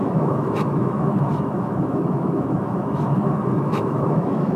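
Steady in-flight cabin noise inside a Boeing 747-8, an even low rushing drone, with two short clicks, one under a second in and one about four seconds in.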